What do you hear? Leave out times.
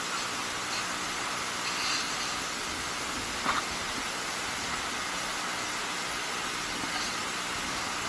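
A steady hiss throughout.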